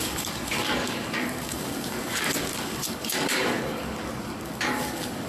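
Macaw clambering on a metal cage, its beak and claws clicking and knocking against the bars in irregular taps, with a few sharper knocks about halfway through. She is reaching beak-first to steady herself, as this macaw does because of a left foot defect.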